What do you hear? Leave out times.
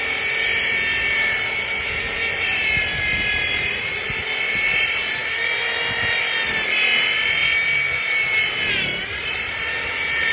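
Electric rotary polisher switching on suddenly and running steadily as it buffs a boat's fiberglass hull: a high motor whine whose pitch wavers and dips as the pad works the hull.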